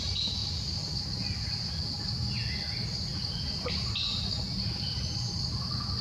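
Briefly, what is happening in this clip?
Steady high-pitched drone of forest insects, with short chirps coming and going throughout and a low rumble underneath.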